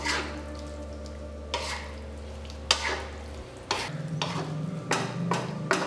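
Spatula stirring and scraping chunks of tempe gembus and chilies in a nonstick wok, with repeated scrapes and clicks against the pan over a wet sizzle of simmering broth. A steady low hum underneath changes about three and a half seconds in.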